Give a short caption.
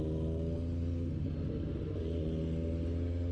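Rusi Sigma 250 motorcycle engine pulling under acceleration.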